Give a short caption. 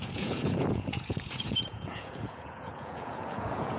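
Bicycle rattling and knocking as it rides over rough pavement.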